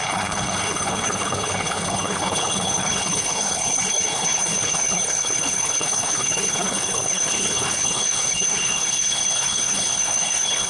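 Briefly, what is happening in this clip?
Aérospatiale SA315B Lama helicopter's Turbomeca Artouste turboshaft running at power, with a steady high turbine whine over the rotor's noise, as the helicopter runs up and lifts off.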